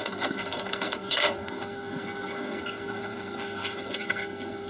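Metal clinks and taps of tools and parts being handled on a small metal lathe, in a quick run with the loudest about one and a half seconds in, then a few faint ones near the end, over a steady hum.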